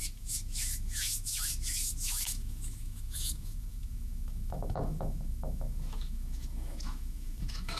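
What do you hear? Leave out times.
Hands rubbing and brushing.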